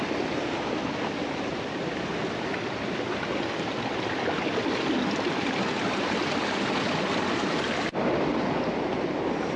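Strong sea waves washing against a rocky shore: a steady rush of surf, with a brief sudden dropout about eight seconds in.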